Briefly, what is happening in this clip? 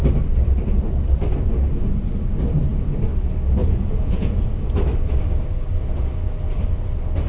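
Kintetsu 26000 series Sakura Liner limited express electric train running, heard inside the passenger cabin: a steady low rumble with light clicks now and then.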